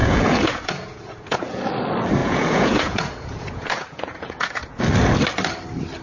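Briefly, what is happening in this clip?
Skateboard on concrete at a skatepark: wheels rolling, with many sharp pops, clacks and landings as tricks are tried on a flat bar.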